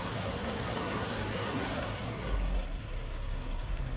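Yard truck's diesel engine running. A broad rushing noise fills the first couple of seconds, then a deeper, stronger engine rumble comes in about two and a half seconds in, as the truck gets ready to pull out.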